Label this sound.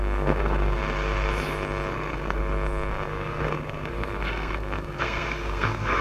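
tube radio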